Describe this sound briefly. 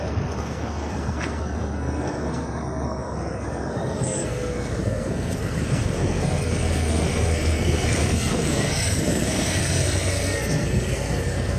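Steady city road traffic: cars and minibuses driving past.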